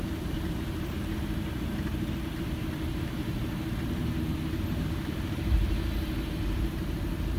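Steady rain heard muffled from behind a rain-covered pane of glass, under a low steady rumble and faint hum, with a brief low thump about five and a half seconds in.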